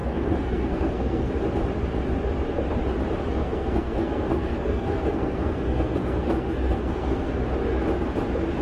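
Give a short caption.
Toei 5300-series commuter train running at speed, heard inside the passenger car.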